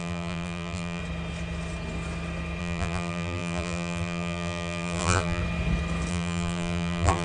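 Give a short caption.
Tow truck engine idling steadily.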